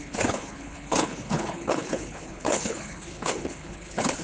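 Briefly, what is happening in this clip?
Hand frame drums (daff) struck in a marching rhythm by a group of players.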